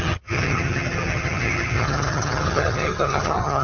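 A bus engine runs with a steady low rumble heard from inside the cabin, along with road noise. People talk over it in the second half. A brief dropout about half a second in comes from an edit.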